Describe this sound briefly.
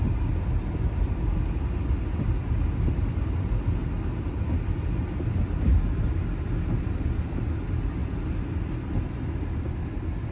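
Car driving along a snow-covered, slushy road, heard from inside the cabin: a steady low rumble of engine and tyres.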